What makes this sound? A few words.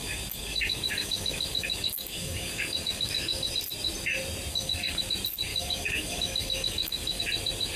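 night chorus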